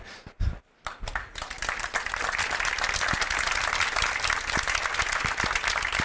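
Audience applauding: many hands clapping, starting about a second in, building quickly and then holding steady.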